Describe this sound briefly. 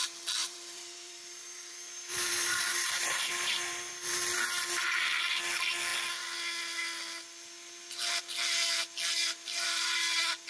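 Handheld rotary tool running with a steady whine, its bit grinding into wood as letters are engraved.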